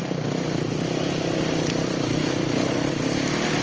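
Dirt bike engines running and revving unevenly as trail bikes ride through thick mud close by, working under load in the boggy ground.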